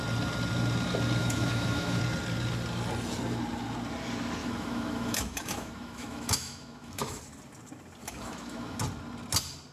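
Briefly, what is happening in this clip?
GE dishwasher running on a newly replaced motor with a steady hum and the sound of water, no longer making its loud motor noise.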